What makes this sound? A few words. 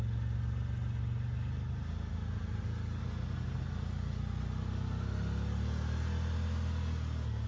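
UTV engine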